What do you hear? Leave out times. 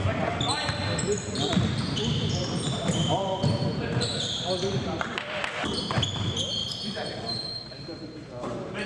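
Live basketball game sound: the ball bouncing on a hardwood court, sneakers squeaking and players calling out to each other.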